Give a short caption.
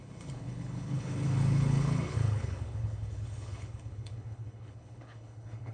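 A motor vehicle passing close by.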